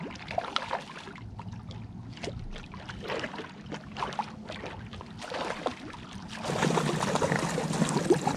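Water splashing as a hooked speckled trout thrashes at the surface beside the skiff: irregular splashes that turn louder and denser about six and a half seconds in.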